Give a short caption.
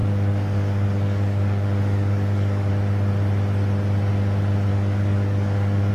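Hydroelectric power station machinery giving a steady, deep electrical hum with a few fainter higher tones above it, unchanging throughout.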